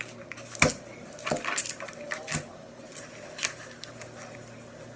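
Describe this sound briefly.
Silicone spatula scooping soft cream cheese off its foil wrapper and knocking it into a plastic mixing bowl: a scatter of light taps and scrapes.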